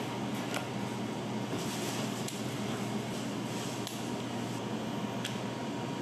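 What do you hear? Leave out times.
Bakery kitchen work: repeated knocks and taps of tools on a work surface over a steady machine hum.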